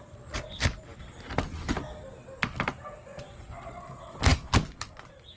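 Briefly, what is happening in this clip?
Heavy cleaver chopping cooked mud crabs on a wooden cutting board: a dozen or more sharp, irregular chops and knocks as the blade cracks through the shells and strikes the board.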